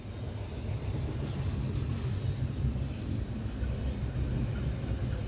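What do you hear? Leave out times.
A long train passing close by.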